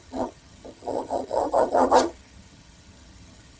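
Graphite pencil scratching across drawing paper in quick short strokes, as light construction lines are sketched. Two runs of strokes, stopping about two seconds in.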